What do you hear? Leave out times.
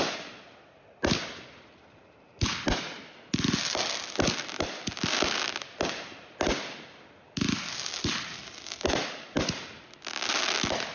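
Consumer fireworks cake firing a rapid barrage.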